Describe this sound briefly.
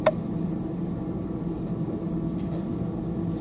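Steady low mechanical hum with an even pitch.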